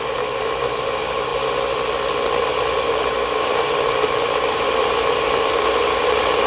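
Electric countertop blender running steadily, liquefying pork brains and a little tepid water into a puree. Its motor hum with a thin high whine holds steady and grows slightly louder.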